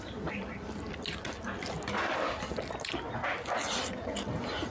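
Close-miked eating by hand: fingers squishing rice into curry gravy, and chewing with wet mouth clicks and smacks. The loudest moment is a wet, squishy swell a little over two seconds in.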